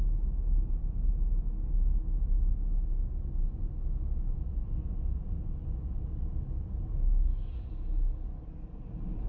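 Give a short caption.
A car driving, heard from inside the vehicle: a steady low rumble of road and engine noise.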